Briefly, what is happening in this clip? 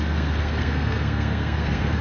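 Inside a moving car on a rain-soaked road.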